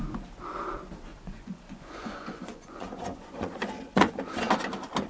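An old metal cantilever toolbox being handled and its trays pulled open: quiet scraping, then a quick run of clicks and metallic knocks about four seconds in.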